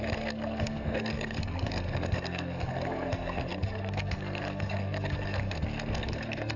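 Downhill mountain bike running fast over a rough dirt trail: wind rushing over the bike-mounted microphone, with the tyres and a constant rattle of the bike over bumps.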